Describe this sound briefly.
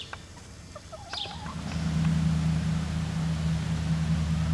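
Hens giving a few short, high calls that fall in pitch, with faint clicks from the camera.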